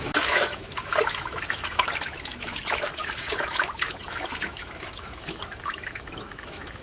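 Water splashing and sloshing as hands rub and turn pieces of raw pork in a plastic basin of water, washing the meat.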